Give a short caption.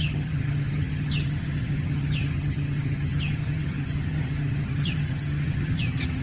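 A steady low hum.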